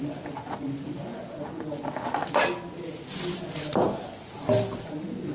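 Three sharp clicks and knocks from handling a car touchscreen radio while taking its casing apart. The loudest comes about four seconds in, the others shortly before and after.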